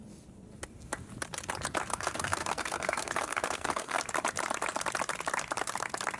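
Applause from a small group of people clapping, starting about half a second in, building to a dense patter and thinning to scattered claps near the end.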